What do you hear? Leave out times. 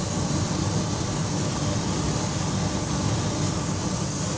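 Compressed-air paint spray gun hissing steadily as it sprays paint, over a steady low rumble.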